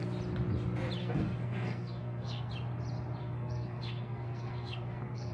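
Birds chirping in short, repeated high calls over a steady low hum, with a single sharp knock about a second in.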